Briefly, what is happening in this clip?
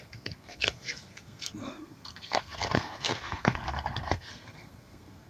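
Pages of a book being turned and handled.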